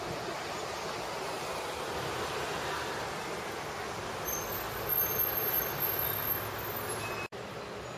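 Steady noise of street traffic, with a momentary dropout about seven and a half seconds in.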